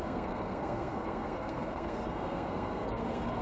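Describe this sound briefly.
Steady road and engine noise from a moving car, heard from inside it.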